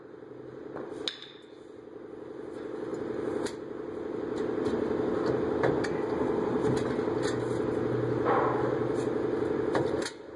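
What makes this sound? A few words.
hammer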